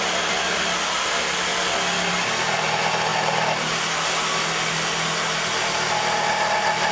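Battery-powered jigsaw running at full speed, its blade sawing steadily through plywood. The motor's whine steps up in pitch about two seconds in, and the saw cuts off suddenly at the end.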